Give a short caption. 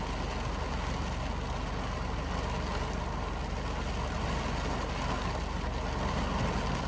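Heavy rain falling as a steady hiss, with a constant low rumble underneath.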